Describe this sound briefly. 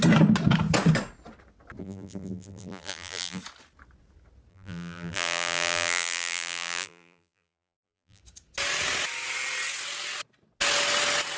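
A power tool cutting M6 stainless steel threaded rod in several short runs.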